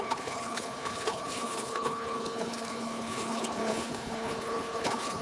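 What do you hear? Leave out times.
Kubota KX080 excavator running with a steady mechanical whine as its bucket digs and dumps dirt and broken concrete.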